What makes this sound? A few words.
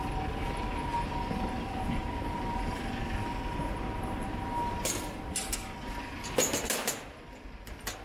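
siren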